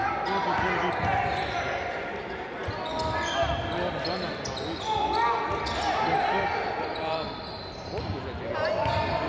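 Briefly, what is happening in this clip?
Basketball game sounds echoing in a school gymnasium: players' and spectators' voices, with a basketball bouncing on the hardwood court.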